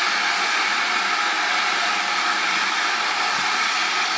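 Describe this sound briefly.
Steam locomotive No. 4160, a GWR 5101-class large prairie tank engine, blowing off a loud, steady hiss of steam.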